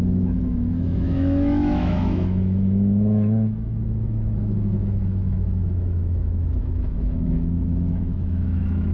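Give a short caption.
Nissan Juke's turbocharged 1.6-litre four-cylinder engine being driven hard on a track lap, its pitch climbing and falling as it accelerates and backs off.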